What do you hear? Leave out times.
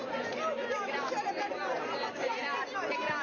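Large crowd of women chattering and calling out all at once, many overlapping voices with no single speaker standing out.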